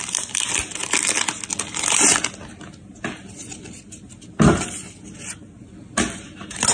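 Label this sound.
card wrapper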